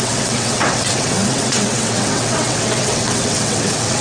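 Burger patties and French toast frying in stainless steel pans, a steady sizzle with a few light clicks about a second in.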